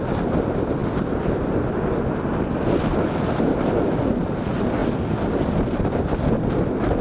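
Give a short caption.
Strong headwind blasting across a bicycle-mounted action camera's microphone while riding: a loud, steady, low rumbling wind noise that covers everything else.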